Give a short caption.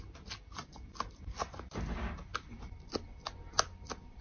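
Close-miked eating of soft dark berries: a string of sharp, wet mouth clicks and smacks.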